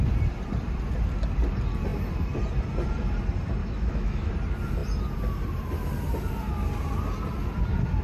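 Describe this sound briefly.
Freight train of covered hoppers and tank cars rolling through a level crossing: a steady low rumble of wheels on rail.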